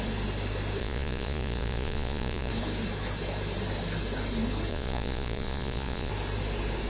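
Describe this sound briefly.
Aquarium pump and filtration running steadily: an even hiss of moving water over a low hum.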